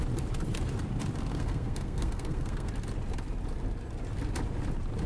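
Inside the cabin of a 2016 Chevy Tahoe driving hard through a large puddle on a gravel road: water and mud splash up against the windshield and body. Heavy steady road rumble follows, with many sharp ticks of debris striking the truck.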